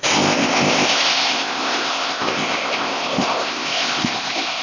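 People jumping into the sea together with a big splash about a third of a second in, followed by continuous splashing and churning water as they thrash about, with a couple of sharper slaps near the end.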